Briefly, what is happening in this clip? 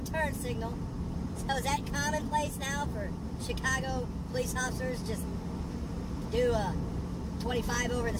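Steady engine and road drone inside a semi-truck cab at highway speed, with a person's voice over it throughout.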